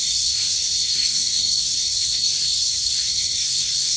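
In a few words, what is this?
insects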